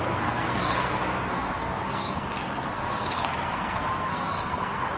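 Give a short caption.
Street ambience: a steady wash of passing traffic.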